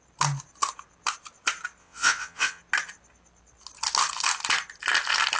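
Crisp fried semolina pani puri shells cracking: a string of single sharp snaps about every half second, then a dense, louder crunching from about four seconds in as a puri is crushed in the hand.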